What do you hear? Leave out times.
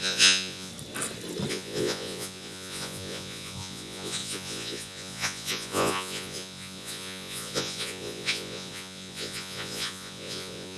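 Close mouth sounds of a person eating roast chicken with his hands: chewing with scattered small wet smacks and clicks.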